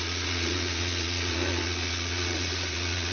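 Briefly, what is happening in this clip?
Narrow-gauge steam locomotive hissing steadily over a low hum.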